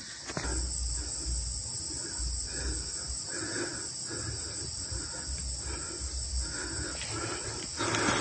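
Cicadas buzzing in the forest, a steady high-pitched drone that swells louder about half a second in.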